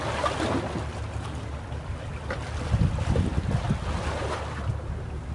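Small waves of a calm sea washing onto a beach, the rushing wash swelling and easing as each wave comes in. Low wind rumble on the microphone runs underneath.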